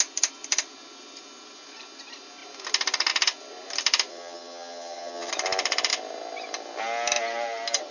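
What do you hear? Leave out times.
Hammer blows on a plywood bookshelf, coming in quick runs of strikes with pauses between.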